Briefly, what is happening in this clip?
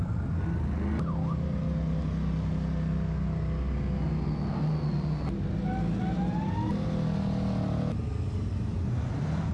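Off-road race cars and buggies driving past slowly one after another, engines idling low and revved again and again, so that the pitch rises and falls in quick sweeps.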